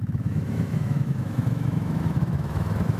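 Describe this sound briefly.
Yamaha motorcycle engine running steadily while the bike is ridden at road speed, heard up close from the handlebars.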